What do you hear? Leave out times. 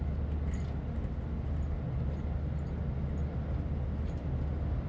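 Inside a bilevel Capitol Corridor passenger car under way: the moving train's steady low rumble, with a few faint ticks now and then.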